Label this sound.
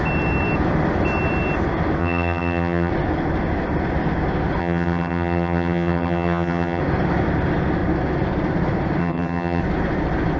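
reversing alarm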